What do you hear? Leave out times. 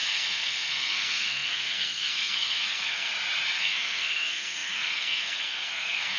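McCulloch handheld steam cleaner with no nozzle tip, jetting pure steam straight into a seat belt: a loud, steady hiss whose pitch slowly wavers.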